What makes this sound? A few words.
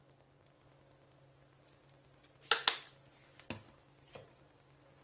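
ketchup bottle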